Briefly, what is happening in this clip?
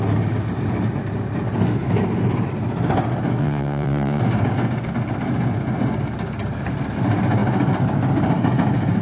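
Tractor engine running steadily while driving a rear-mounted shredder that chops banana stalks, the engine note shifting a couple of times.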